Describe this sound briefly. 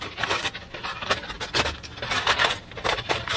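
Depron foam parts being handled, rubbed and pressed together on a wooden worktable: irregular scraping and rubbing with many small clicks and knocks.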